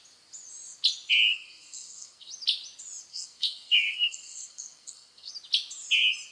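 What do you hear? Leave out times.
Male scarlet tanager repeatedly giving its chip-burr call.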